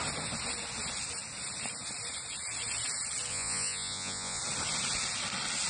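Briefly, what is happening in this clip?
Garden hose spray nozzle jetting water onto the smouldering embers of a burnt-out tree stump, a steady hiss of spray and steam as the hot charcoal is quenched.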